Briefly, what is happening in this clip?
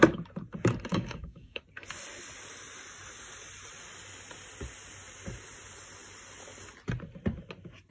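Hand-pump pressure sprayer: a run of quick pumping strokes to build pressure.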